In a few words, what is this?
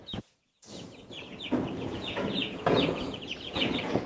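chick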